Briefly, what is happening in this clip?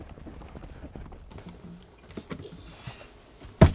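Light clicking of livestock hooves on hard, dry ground over a soft rustle.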